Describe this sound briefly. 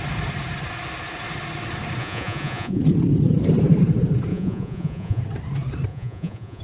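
Small countertop electric blender running, its motor whirring as it purées red chillies and garlic into a dressing.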